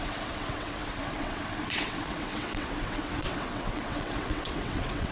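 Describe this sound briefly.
Steady room noise with a faint low hum, broken by a handful of short, sharp clicks scattered irregularly.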